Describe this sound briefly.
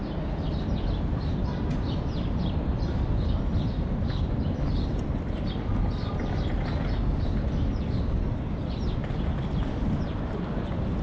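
Steady low rumble of wind and road noise while riding a bicycle, with many short high chirps scattered throughout.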